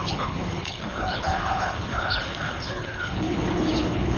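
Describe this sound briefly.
Metal tongs and a wire-mesh strainer clinking while boiled octopus is scooped out of a pan of boiling water.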